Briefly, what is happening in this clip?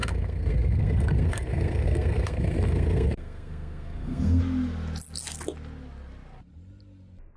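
Car tyre rolling over gravel and crushing an object beneath it: loud crunching with several sharp cracks over a low engine rumble.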